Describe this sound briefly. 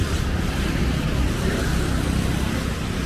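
Street traffic of motorcycles, cars and a bus running past as a steady low rumble, with wind buffeting the microphone.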